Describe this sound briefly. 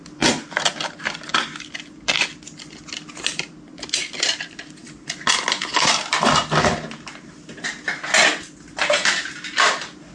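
A small clear plastic box and stretchy plastic toy figures being handled: irregular clicks, taps and crinkles of hard plastic, several sharp ones standing out. A faint steady hum lies underneath.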